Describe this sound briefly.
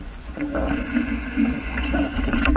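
Water splashing and gurgling along the hull of a small wooden sailing boat under way, with frequent sharp knocks and clicks from the boat and its gear.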